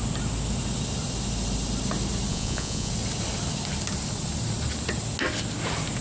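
Snap ring pliers working a snap ring out of a front locking hub: a few faint metal clicks, then one sharp click near the end. A faint steady insect drone runs underneath.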